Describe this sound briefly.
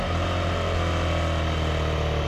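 KTM 1190 Adventure's V-twin engine running under way on a twisty road, revs rising and falling through the bends.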